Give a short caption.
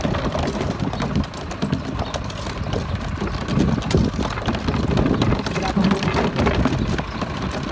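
A small wooden cart drawn by two rams rolling and rattling over cobblestones, with the rams' hooves and the walkers' footsteps.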